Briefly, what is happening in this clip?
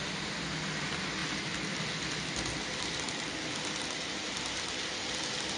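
N gauge model trains running: a steady whir and rattle of small electric locomotive motors and wheels on the track.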